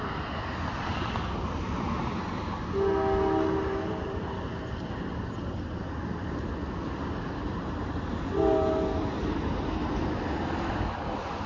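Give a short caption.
Diesel locomotive's multi-note air horn sounding the grade-crossing signal as the train approaches the crossing: long, long, short, long.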